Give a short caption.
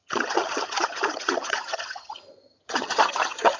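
Splashing and sloshing at a lake's surface made with a spinning rod, in three bouts.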